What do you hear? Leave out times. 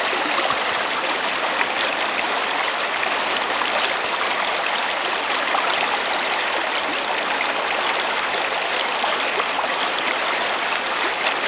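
River water flowing and rushing steadily, a constant even hiss with no change throughout.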